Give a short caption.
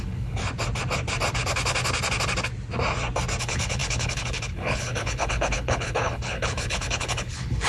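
Paper blending stump rubbing graphite shading into a sketchbook page in quick, soft strokes, with a few brief louder scuffs.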